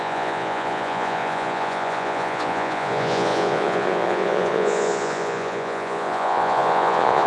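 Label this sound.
crowd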